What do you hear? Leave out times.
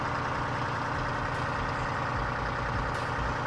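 Engine of a small Titan yard tractor running steadily at idle, with a strong steady whine and a fast even flutter over the engine note.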